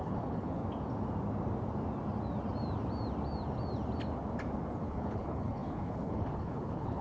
Milburn Ln, Austin, TX, USA - Mansell Bridge
Recording facing the east. A quiet afternoon that still has a lot of activity in the distance. Some birds, the nearby bridge, and some arriving aircraft.